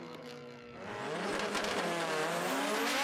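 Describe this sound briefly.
Drag-racing car engines revving hard and accelerating. The pitch climbs through each gear and drops at the shifts, with some tyre squeal.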